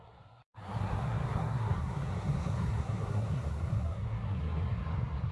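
Lion Air jet airliner's engines at takeoff power: a loud, steady roar with a heavy rumble. It cuts in abruptly about half a second in, after a moment of silence, and replaces a quieter roar.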